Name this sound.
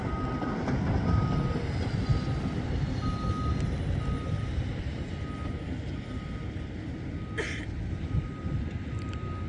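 backup alarm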